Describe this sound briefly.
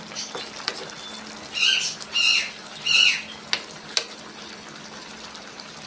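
Coconut-milk stew simmering in a wok, with a wooden spatula clicking and scraping against the pan as the vegetables are stirred.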